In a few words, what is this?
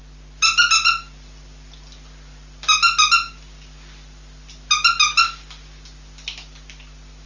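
squeaky toy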